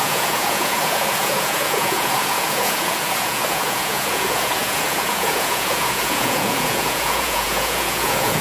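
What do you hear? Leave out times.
A vacuum fryer's vacuum system running as a steady rushing noise with a faint whine, the sign of the sealed chamber being pumped down.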